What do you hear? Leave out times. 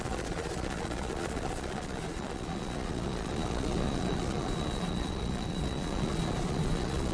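Cab noise of a narrow-gauge steam locomotive under way: the steady mechanical clatter and rush of the running engine and wheels.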